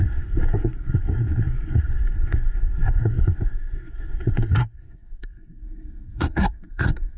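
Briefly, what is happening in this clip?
Wind buffeting the action camera's microphone as a graziella folding bike speeds down a rough dirt trail, with the bike rattling and clattering over bumps.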